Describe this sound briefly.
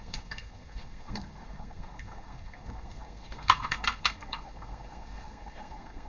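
Scattered light clicks and taps of small parts being handled.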